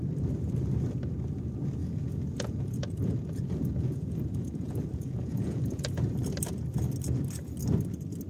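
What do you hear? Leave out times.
A car driving slowly over a rough, cracked concrete road, heard from inside the cabin: a steady low rumble of tyres and engine, with frequent sharp little clicks and rattles from the bumpy surface.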